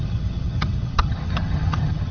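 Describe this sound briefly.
Footsteps of marathon runners on a wet tarmac lane.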